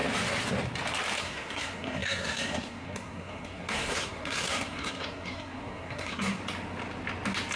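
Plastic bag of frozen fried rice being handled and opened: irregular crinkling of the plastic with sharp clicks and rattles, loudest at the start and again near the end.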